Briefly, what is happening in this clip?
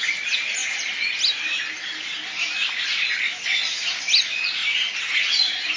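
Many small songbirds chirping and singing over one another in a dense, continuous chorus.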